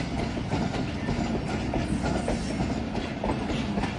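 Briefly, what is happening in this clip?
Passenger train coaches rolling past at close range, their steel wheels clattering steadily over the rail joints in a continuous clickety-clack.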